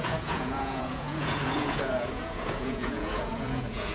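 Indistinct talk from several people over a steady low rumble.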